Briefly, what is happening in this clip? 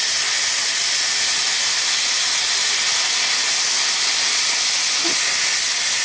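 Flameweld 50-amp air plasma cutter cutting through 4 mm steel plate at 35 amps on 110 volts.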